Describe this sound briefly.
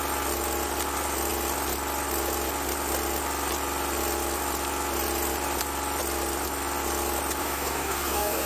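Small gasoline engine of a 22-ton Rugged Made log splitter, running steadily to drive its hydraulic pump.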